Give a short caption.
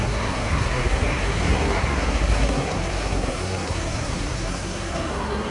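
Road traffic at a town intersection: cars driving past with engine and tyre noise.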